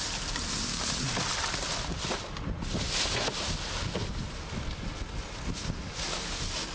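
Wind buffeting the microphone: a loud, uneven rush of noise that rises and falls in gusts.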